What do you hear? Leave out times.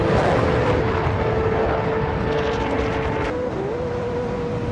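Racing engines of supercars and a superbike accelerating hard in a runway drag race.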